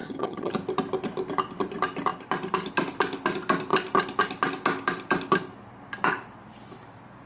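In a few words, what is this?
spoon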